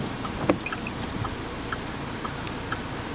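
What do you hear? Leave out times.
Inside a car.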